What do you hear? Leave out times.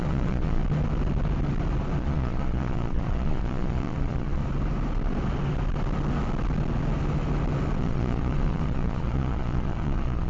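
Car engine heard from inside the cabin while driving at speed, with loud tyre and wind noise.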